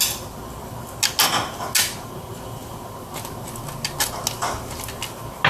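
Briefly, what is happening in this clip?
Silicone pastry brush dabbing a salt-and-vinegar wash onto pork skin in a foil-lined air fryer basket: scattered soft wet taps and foil crinkles over a low steady hum.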